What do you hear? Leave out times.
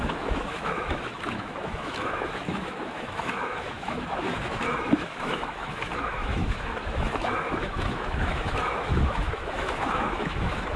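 Paddle strokes of a marathon racing canoe splashing at a steady rhythm, with water rushing along the hull and wind buffeting the microphone.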